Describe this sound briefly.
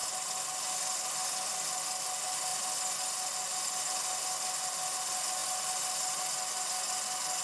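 Film projector running: a steady mechanical whir with several constant high-pitched tones, unchanging in level.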